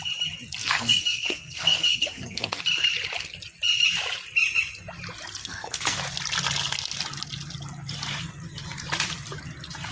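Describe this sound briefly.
Muddy water splashing and sloshing as small fish are scooped by hand into a plastic basket, with the fish thrashing in the shallow mud.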